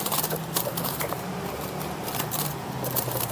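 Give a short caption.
Hands working inside a bamboo birdcage to catch a female white-rumped shama: a rapid scatter of clicks and rattles against the cage bars, mixed with the bird's wings fluttering.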